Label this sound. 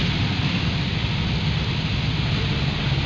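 go-kart engine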